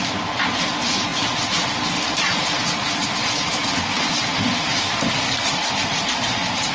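Scattered light taps and clicks, about one every second or two, from a kitten climbing about inside a wire ferret cage, its paws and claws on the wire and shelves, over a steady hiss.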